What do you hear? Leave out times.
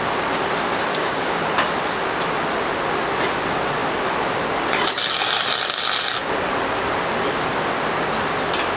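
Flux-core wire-feed welder arc crackling and sputtering as short welds are laid on a square-tube go-kart frame.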